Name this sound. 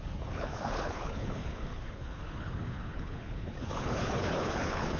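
ocean waves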